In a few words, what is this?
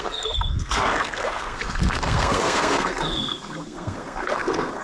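wading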